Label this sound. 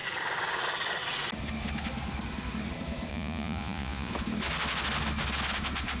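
scroll saw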